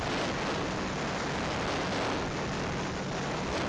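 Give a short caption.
Powerboat engines running steadily at speed, a loud continuous drone with a steady engine hum, mixed with wind and water rushing past the microphone.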